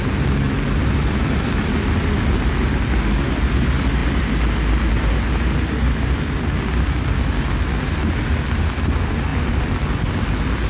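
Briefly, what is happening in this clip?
Steady rain.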